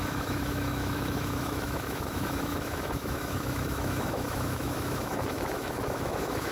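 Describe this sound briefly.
Motorcycle engine running steadily while riding along.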